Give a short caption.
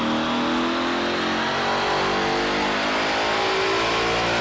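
A Gen 2 Coyote 5.0 L V8 in a 2015 Mustang GT, fitted with a GT350 intake manifold, throttle body and cold air intake, making a wide-open-throttle pull on a chassis dyno.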